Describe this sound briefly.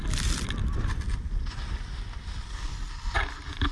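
Wind buffeting the action camera's microphone as a snowboard slides down a snowy slope, with the board scraping through the snow.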